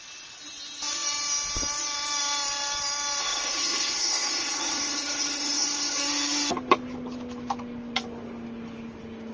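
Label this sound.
angle grinder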